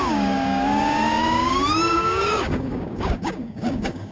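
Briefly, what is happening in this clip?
FPV racing quadcopter's brushless motors and propellers whining, the pitch rising and falling sharply with the throttle.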